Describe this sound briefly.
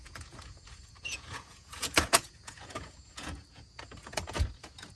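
Scattered light knocks, clicks and clatter of hand work, irregular and unevenly loud, over a faint steady high-pitched drone.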